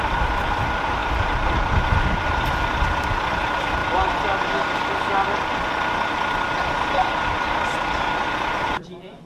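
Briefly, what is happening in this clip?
Coach buses idling: a steady low engine rumble with a constant high whine over it, and people's voices faintly in the background.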